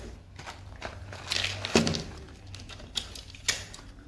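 Cardboard packaging and small accessories being handled: irregular clicks, taps and rustles as a small box is opened and its screws and cables are taken out, with the sharpest knock about one and a half seconds in.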